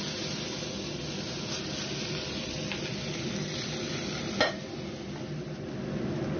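Hot oil sizzling in a frying pan after frying fish, a steady crackling hiss. About four and a half seconds in there is one sharp knock, after which the sizzling is a little quieter.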